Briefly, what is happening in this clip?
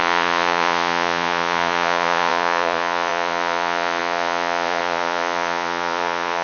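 Airbus A320's CFM56 turbofan engines running, heard from a distance as a steady jet noise with a faint high whine.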